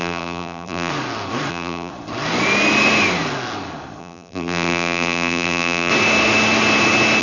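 Countertop blender pureeing boiled broccoli with some of its cooking water: pulsed three times, the motor speeding up and slowing down each time, then left running steadily at full speed from about four and a half seconds in.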